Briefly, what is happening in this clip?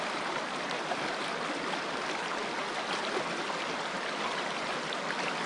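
Fast-flowing mountain stream running high, its water rushing steadily.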